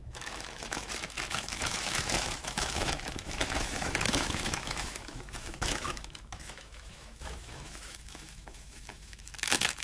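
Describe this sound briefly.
Newspaper wrapping and plastic bubble wrap being torn open and unwrapped by hand: continuous crinkling and rustling, with a few sharp cracks along the way.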